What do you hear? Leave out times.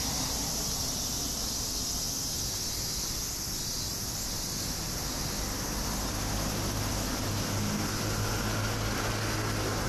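Steady high hiss of rain falling.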